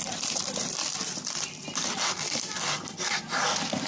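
Knife sawing through the crisp crust of a pressed grilled toast on a wooden cutting board: repeated crackly crunching strokes, about two a second.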